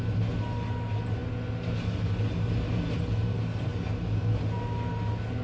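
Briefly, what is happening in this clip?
Railroad ballast tamper's diesel engine running with a steady low hum.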